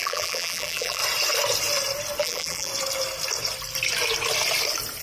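Water pouring in a steady stream from a glass jug into a hot pot of ghee-fried whole spices and herbs. The pour fades and stops at the very end.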